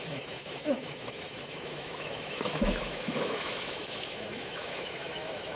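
Outdoor ambience with a steady high insect drone, a quick run of about seven short high chirps in the first two seconds, and faint distant voices. A single brief knock about three seconds in.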